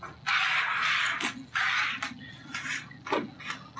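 Loose plastic LEGO pieces rattling as they are stirred and sifted by hand: a spell of about a second from about half a second in, a shorter one just after, and a few sharp clicks of bricks being set down.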